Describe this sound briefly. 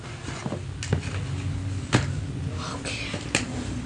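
Handling noise from a Hoover Elite upright vacuum: a handful of separate sharp plastic clicks and knocks as its parts are moved and fitted, over a steady low hum.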